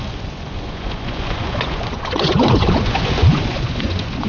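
Shallow river water running, with splashing in the second half as a coho salmon held by the tail is let go into the current, loudest about three and a half seconds in.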